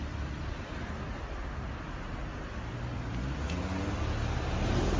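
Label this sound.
car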